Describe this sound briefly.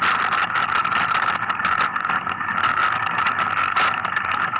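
Mountain bike riding down a dirt forest trail, heard from a bike- or helmet-mounted camera: a steady rushing noise with many clicks and knocks as the bike rattles over the bumps.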